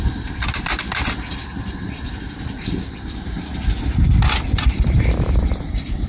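Metal kebab skewers clinking against each other and the metal tray as raw lamb is threaded onto them: a quick run of light clicks about half a second in and another click about halfway through, over a low rumble.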